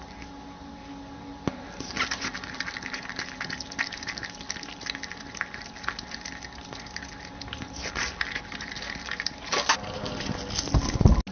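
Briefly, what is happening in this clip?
Close-miked eating by hand: wet chewing and lip smacking of fried puri dipped in curry gravy, with fingers squelching in the sauce.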